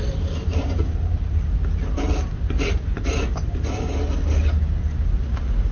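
Metal palette knife scraping wet acrylic paint off the edge of a canvas: a run of short rough scrapes starting about one and a half seconds in, over a steady low hum.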